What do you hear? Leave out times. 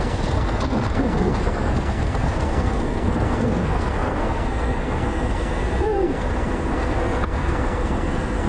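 Mountain bike rolling over a rough macadam stone track: a steady rumble and rattle of tyres and frame, with wind on the microphone.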